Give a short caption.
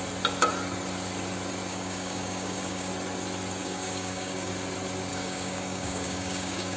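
Ladle stirring chicken and vegetables in an aluminium pot, knocking and scraping against the pot a number of times.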